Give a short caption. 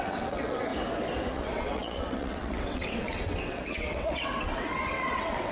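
Badminton doubles rally echoing in a large sports hall: repeated sharp racket strikes on the shuttlecock and thuds of players' footwork on the court. Voices call out here and there in the background.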